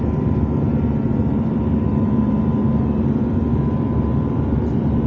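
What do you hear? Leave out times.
Airbus A319 cabin noise in flight, heard from a window seat beside the wing engine: a steady rush of jet engine and airflow noise with a constant low hum.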